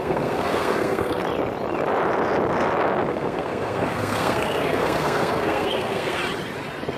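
Steady rushing wind buffeting the microphone of a camera carried on a moving bicycle.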